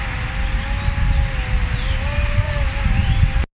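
Powered platform trolley driving over a dirt track: a steady, slightly wavering whine over a low rumble, cut off abruptly near the end.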